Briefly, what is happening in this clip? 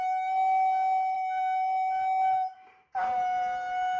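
A husky-type dog howling: two long, steady, loud howls.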